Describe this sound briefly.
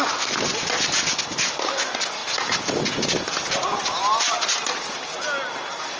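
Tennis rally in a doubles match: sharp pops of rackets striking the ball and the ball bouncing on the court, at irregular intervals, with players' footsteps and short shouts between shots.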